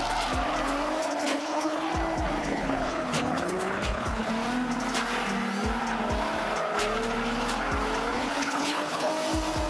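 Drift-car engines revving hard, rising and falling in pitch again and again as the cars slide through the turns, with tyres squealing under the slide. The revs drop sharply and climb back twice.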